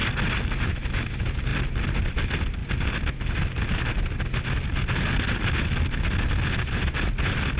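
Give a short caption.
Rigid inflatable boat running fast on open water, heard as a loud, steady rush. Heavy wind buffets the microphone over the hiss of water streaming past the hull.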